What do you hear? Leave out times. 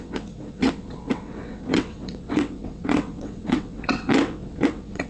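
A close-miked bite into a block of white Astana 2 edible clay.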